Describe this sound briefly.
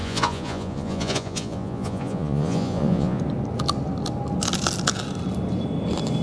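Close-up crunching and chewing of crispy pata, deep-fried pork leg with crackling skin.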